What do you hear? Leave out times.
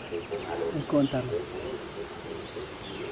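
Steady high-pitched drone of insects trilling.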